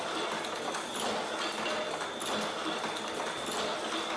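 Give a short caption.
Automatic chain-making machines running: link-forming tools clacking in a fast, steady rhythm as wire is bent into steel chain links, with a faint steady high whine underneath.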